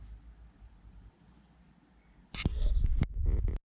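Handling noise: a faint low rumble, then a loud burst of bumps and knocks for about a second, cutting off suddenly near the end, as the camera is moved.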